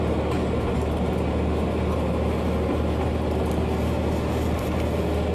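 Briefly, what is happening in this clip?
Jōsō Line diesel railcar running, heard from inside the carriage.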